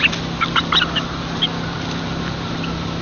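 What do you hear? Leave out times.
Chickens clucking and peeping softly as they forage, in short scattered calls.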